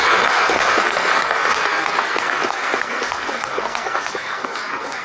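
Audience applauding: many hands clapping in a dense patter that slowly dies down near the end.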